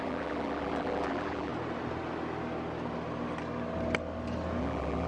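Goodman two-stage heat pump outdoor unit running in heat mode: a steady rush of air from the fan over an even mechanical hum. A single sharp click comes about three and a half seconds in.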